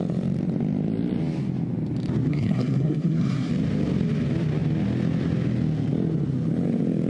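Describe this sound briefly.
Motorcycle engines running on a dirt grasstrack circuit, pitch rising and falling as the bikes rev and ease off.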